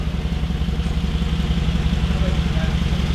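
SUV engine, a Mercedes-Benz G-Class by its look, idling steadily close by, a low even pulsing; a man calls a greeting right at the end.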